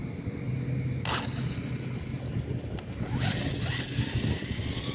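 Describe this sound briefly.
WLtoys 124017 RC buggy taking off and speeding away over asphalt, its 4300kV brushless motor whining and rising in pitch as it accelerates, with wind on the microphone.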